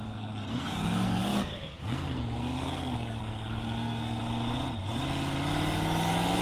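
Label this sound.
race car engine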